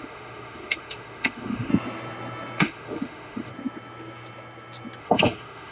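Light handling clicks and knocks as a portable band saw wheel and its rubber tire are worked by hand, a few scattered taps with a sharper click about two and a half seconds in and a couple of louder clacks about five seconds in.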